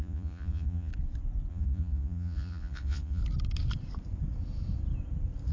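An oyster knife scraping and clicking against the shell of a large oyster as it is pried open by hand: a scatter of small clicks and scrapes, busiest around the middle. Under it runs a steady low rumble.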